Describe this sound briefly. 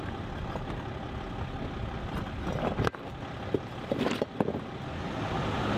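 Mercedes Sprinter 4x4 van crawling slowly over rocky ground, its engine and drivetrain running steadily.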